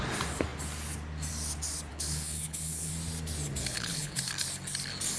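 Aerosol spray paint can hissing in many short bursts as graffiti is sprayed onto a wall, with a low steady hum underneath.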